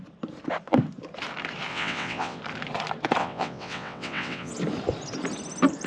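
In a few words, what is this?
chickens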